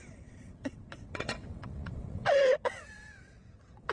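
A person's short, loud vocal sound about two and a half seconds in, among scattered light clicks and taps.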